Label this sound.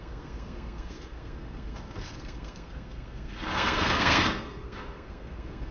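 oven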